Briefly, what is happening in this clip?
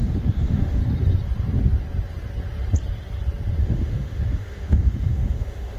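Tipper semi-trailer truck's engine running with a low steady rumble and a steady whine from the hydraulic tipping gear as the body rises.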